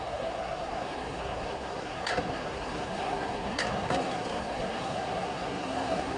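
Tractor diesel engine running steadily at low revs, with a steady whine over the engine. Two sharp knocks about two and three and a half seconds in, then a smaller one.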